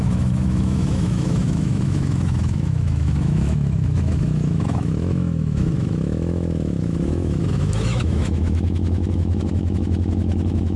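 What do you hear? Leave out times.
Sport motorcycle engine running while riding.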